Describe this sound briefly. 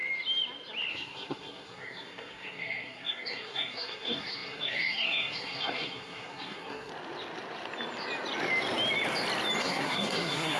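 Outdoor birdsong: several small birds chirping and whistling.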